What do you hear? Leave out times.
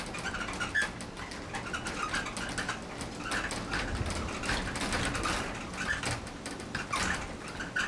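Stormy typhoon wind blowing in gusts.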